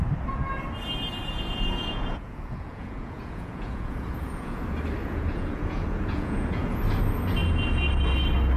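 City street traffic noise, a steady rumble of passing cars. A car horn sounds twice, about half a second in and again near the end, each time for over a second.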